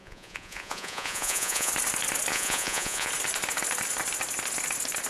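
Congregation applauding, many hands clapping. It swells in about half a second in and then holds steady.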